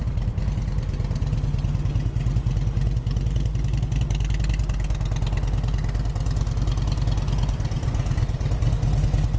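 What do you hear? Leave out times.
Harley-Davidson V-twin motorcycle engine running at low revs while the bike is ridden slowly, with a steady, fast low pulse.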